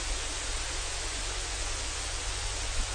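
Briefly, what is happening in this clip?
Loud, steady hiss like white noise or static, with a low steady hum underneath and a few faint clicks.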